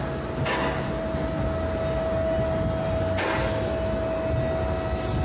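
Sharp knocks, two of them about two and a half seconds apart, each with a short ringing tail, over a steady low hum and a thin steady tone that fades near the end.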